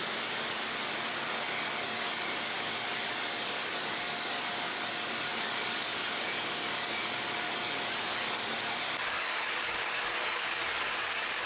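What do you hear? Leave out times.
HB-E300 hybrid diesel railcar standing at the platform with its engine running: a steady hum with a thin whine over a hiss.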